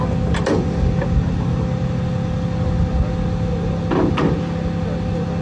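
Steady hum of the idling engine of the crane truck parked at the grave, with two short sharp knocks, about a second in and about four seconds in.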